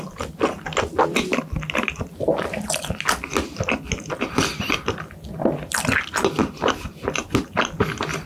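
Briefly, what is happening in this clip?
Close-miked mouth chewing a large mouthful of soft cream and crepe cake: a dense run of wet, sticky smacks and clicks.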